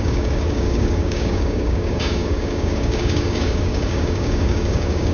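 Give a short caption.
Steady machinery hum of a tanker under way, over a fluttering low rumble of wind on the microphone.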